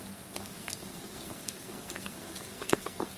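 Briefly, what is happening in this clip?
Miniature schnauzer chewing, its jaws and mouth making irregular wet clicks and smacks close to the microphone.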